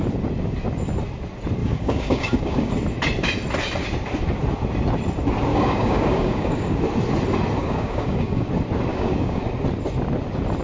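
Passenger train coach running at speed, heard from on board: a steady rumble of wheels on rail with clickety-clack over the rail joints, and a cluster of sharp metallic clacks about one and a half to three and a half seconds in.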